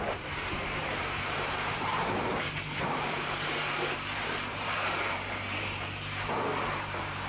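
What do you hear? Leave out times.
High-pressure washer jet spraying water against a car's underbody, a steady hiss with water splashing, over a constant low hum from the washer pump.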